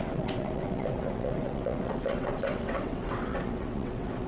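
Small irregular clicks and taps of a Torx screwdriver working screws out of the bottom of a Harman Kardon Invoke speaker, most of them in the first three seconds.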